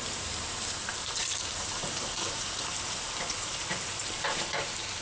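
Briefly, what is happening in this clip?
Okra codfish fritters sizzling steadily in shallow oil in a stainless steel frying pan over medium-high heat. A few light clicks of a metal fork against the pan come as the fritters are turned.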